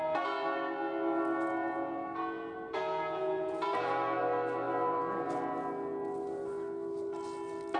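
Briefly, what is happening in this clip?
A five-bell church peal of bronze bells in B, cast by the Barigozzi foundry of Milan, rung by rope on the Ambrosian system. The bells swing full-circle and strike one after another in quick, overlapping succession, each stroke ringing on into the next.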